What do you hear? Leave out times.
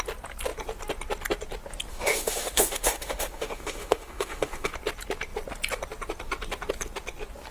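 Close-up eating sounds of spicy noodles: wet chewing and slurping with many small clicks, and a wooden spoon scraping a ceramic bowl.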